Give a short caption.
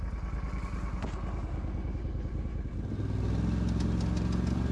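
Argo amphibious all-terrain vehicle's engine running as it drives.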